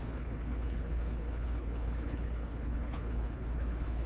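Running noise of a JR East GV-E400 diesel-electric railcar heard from inside the cabin: a steady deep drone from the diesel generator engine and traction equipment under wheel-on-rail rumble, with a few faint clicks from the track.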